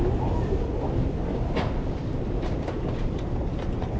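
Steady low rumble of walking through an airport terminal corridor, with a few faint clicks, the clearest about halfway through.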